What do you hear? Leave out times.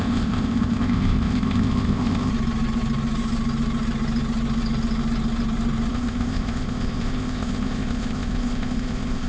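Scania OmniCity articulated city bus heard from inside: the drivetrain whine falls away as the bus slows.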